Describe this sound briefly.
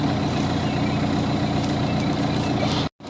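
A vehicle's engine idling steadily.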